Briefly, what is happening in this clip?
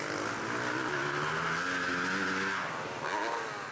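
Dirt bike engines revving, several times over, the pitch climbing with each rev.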